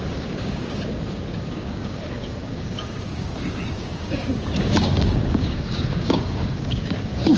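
A hushed tennis crowd, then a serve and rally on a hard court: about four sharp pops of rackets striking the ball and the ball bouncing, starting about four and a half seconds in.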